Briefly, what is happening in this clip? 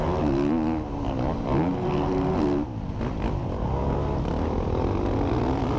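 Motocross bike engine ridden hard on a dirt track, its pitch rising and falling again and again as the throttle opens and closes through the gears, heard loud and close from a helmet-mounted camera.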